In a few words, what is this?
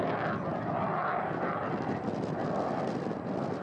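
jet engine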